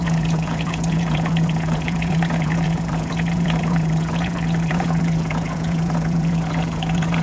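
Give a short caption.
A thin stream of dialysate trickling from a dialysis machine's line into a plastic cup, splashing into the liquid pooled at the bottom, over a steady low hum.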